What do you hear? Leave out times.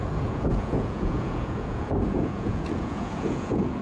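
City street noise: a steady hum of traffic.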